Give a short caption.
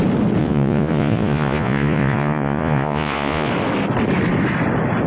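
Battle noise: a dense, steady rumble of gunfire and explosions.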